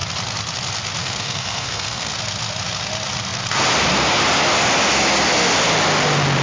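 Two supercharged, nitromethane-fuelled Top Fuel dragster V8s idling at the start line, then launching at full throttle about three and a half seconds in: a sudden, very loud, harsh blast that holds for a few seconds and eases a little near the end as the cars pull away down the track.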